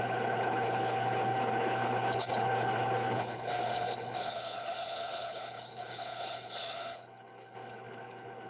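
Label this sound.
metal lathe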